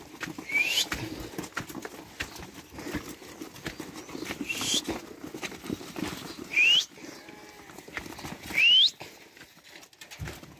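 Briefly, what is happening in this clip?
A flock of sheep moving along a dirt lane, hooves clicking and shuffling on the ground.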